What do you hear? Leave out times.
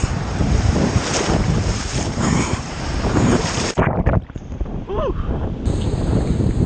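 Sea water splashing and churning around an action camera as a man dunks his upper body into cold surf, with wind buffeting the microphone.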